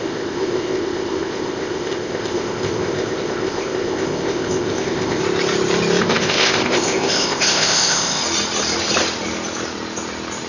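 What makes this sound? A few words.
motorcycle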